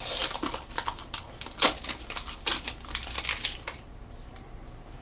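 Paper masking being peeled by hand off a clear flexible PVC sheet: a run of crinkling and tearing with sharp crackles, the loudest about two seconds in. It dies down to faint handling after about four seconds.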